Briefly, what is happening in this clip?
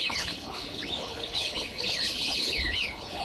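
Several small caged songbirds chirping, many short, quick calls sweeping downward and overlapping one another.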